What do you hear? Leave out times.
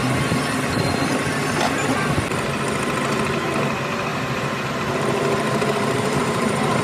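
Metal lathe running while its cutting tool turns down a steel shaft: a steady mechanical running noise.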